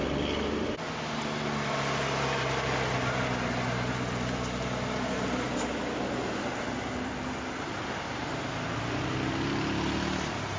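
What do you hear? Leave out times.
Engines of large tour buses driving past close by, one after another, each a steady deep engine hum.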